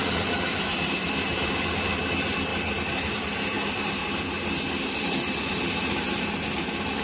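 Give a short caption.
Pressure washer running steadily, its high-pressure spray hissing across the slats of a wooden table. The motor's hum is even throughout, with no breaks.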